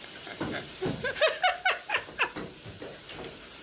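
A domestic cat vocalizing in a quick run of short, pitched calls, several a second, some rising in pitch, from about a second in. A thump comes near the end.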